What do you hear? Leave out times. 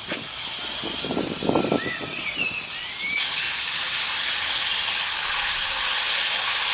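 Birds chirping outdoors over a steady high hiss that shifts level abruptly several times.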